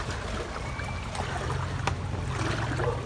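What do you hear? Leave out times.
Shallow floodwater sloshing and splashing around the legs of people wading through it, over a steady trickle of flowing water.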